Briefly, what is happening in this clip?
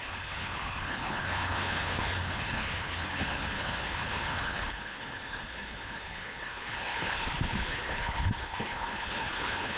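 Electric heat gun running steadily: a steady rush of blown air with a faint whine from its fan. It is softening the polyethylene around a mesh patch being embedded in a kayak hull repair.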